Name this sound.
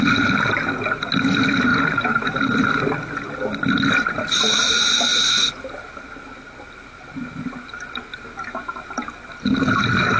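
scuba bubbles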